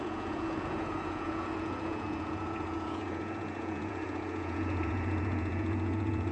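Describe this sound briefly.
Wheeled hydraulic excavator's diesel engine running, with a steady mechanical whine.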